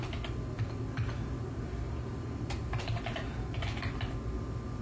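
Computer keyboard typing: a few short runs of faint keystrokes with pauses between them.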